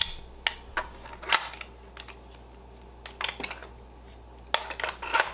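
Metal clicks and clacks from a steering-wheel quick-disconnect hub as its two aluminium halves are handled and pushed together. A quick run of sharper clicks comes near the end as the hub snaps into place.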